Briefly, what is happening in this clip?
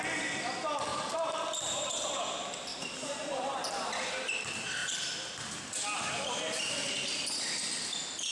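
Indoor basketball game: players' voices calling out over the court, with a ball bouncing and many short high squeaks from sneakers on the floor, all echoing in a large gym.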